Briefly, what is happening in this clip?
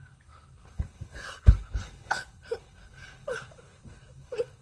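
A voice making short, broken crying and whimpering sounds over and over, with a few sharp knocks from the plush toys being handled.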